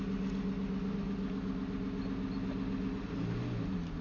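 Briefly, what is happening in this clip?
Lamborghini Murciélago V12 engine idling with several blips of the throttle.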